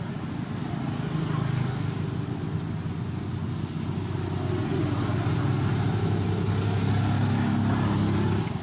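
A motor vehicle's engine running, growing steadily louder and then dropping off sharply near the end, like a vehicle going past.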